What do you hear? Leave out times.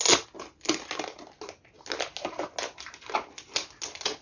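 A cardboard wand box and its wrapping handled and opened by hand: irregular crinkling and crackling with small knocks.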